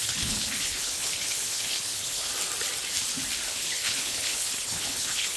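Water raining down a brick tunnel ventilation shaft and splashing below: a steady hiss of falling drops.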